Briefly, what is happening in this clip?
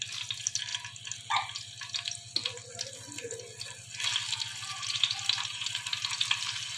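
Marinated beef tikka boti skewers sizzling and crackling in oil on a hot tawa griddle.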